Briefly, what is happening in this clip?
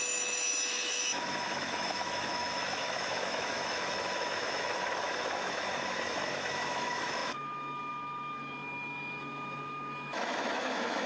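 Mil Mi-26 heavy-lift helicopter running, its rotor and turbine noise loud and steady.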